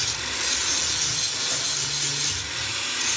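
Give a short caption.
Hitachi electric angle grinder grinding metal, its disc rasping steadily against the workpiece.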